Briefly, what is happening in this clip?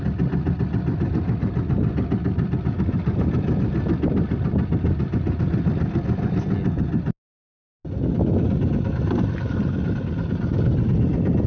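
A boat's engine running steadily with a low drone.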